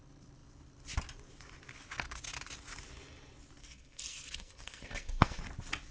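A paper instruction booklet being handled and opened: a few short rustles and light knocks of paper, the loudest about five seconds in as the pages are turned open.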